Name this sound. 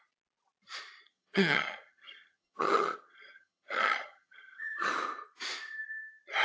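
breathing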